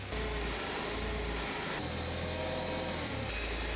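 Propane forklift engine running as the forklift drives across a concrete floor, its low drone stepping up and down a few times.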